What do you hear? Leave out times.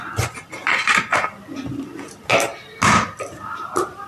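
Gold jewellery being handled: irregular small clicks and knocks.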